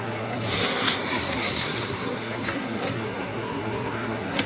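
Machine running steadily with a constant hum and hiss, a brief high-pitched rasp about half a second in, and a few sharp clicks later on.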